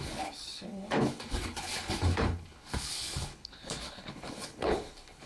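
A product box and its packaging being handled and opened: several light knocks, the sharpest near the end, and a brief sliding rustle about two and a half seconds in.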